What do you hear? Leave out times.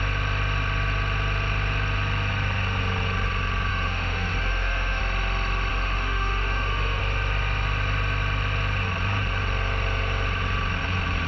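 BMW R1200 GS Adventure's boxer-twin engine running steadily.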